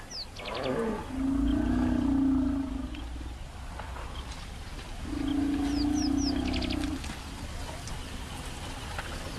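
Elephants giving deep, steady rumbling calls, two long calls of about two seconds each. Short high bird chirps sound in small groups near the start, in the middle and near the end.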